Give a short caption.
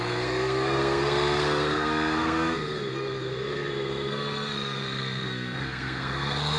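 A 160cc single-cylinder four-stroke pit bike engine, heard onboard at racing pace, revving up along each straight and dropping sharply when the throttle is shut for the corners. This repeats many times over.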